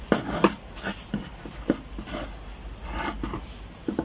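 Handling noise: a string of light, irregular knocks and rubbing as hands grip and turn a plastic mannequin head wearing a rubber headlamp on a wooden table.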